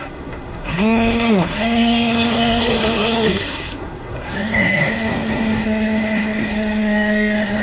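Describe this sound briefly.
Small geared electric toy motors whining in three runs, each speeding up as it starts and winding down as it stops.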